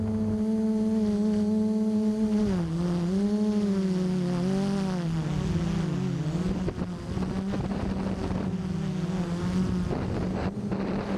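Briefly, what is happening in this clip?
Electric motors and propellers of a multirotor drone whining steadily in flight.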